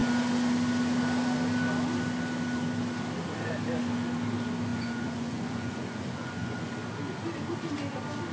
Nida, Lithuania - Supermarket Cleaning
Recordist: Raimonda Diskaitė
Description: Inside the Maxima supermarket. Cleaning machine, people talking and picking up objects off the shelf. Recorded with ZOOM H2N Handy Recorder.